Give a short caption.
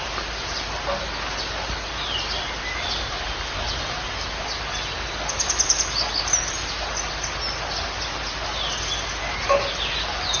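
Steady hiss of rain and a small woodland stream flowing over rocks, with songbirds singing.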